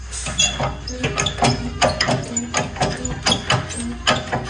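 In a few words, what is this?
hand tools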